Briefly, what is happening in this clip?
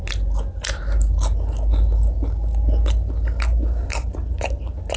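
Close-miked chewing of fried fish and rice, with many short, sharp crunches and mouth clicks coming irregularly throughout.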